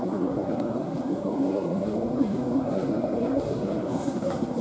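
Steady low mechanical rumble with a constant hum.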